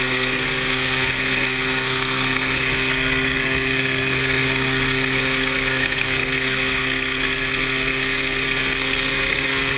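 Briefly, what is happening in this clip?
Paramotor engine and propeller running steadily at an almost constant pitch, as at steady throttle in flight.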